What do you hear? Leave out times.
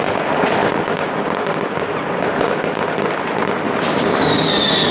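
Fireworks going off all across a town at once: a constant, dense crackle of bangs and pops.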